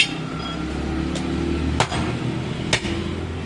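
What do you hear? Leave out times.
Heavy cleaver chopping goat ribs on a wooden log block: about eight sharp knocks at uneven intervals.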